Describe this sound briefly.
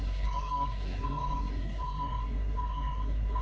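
JLG 150HAX boom lift's alarm beeping steadily at one high pitch over its running engine.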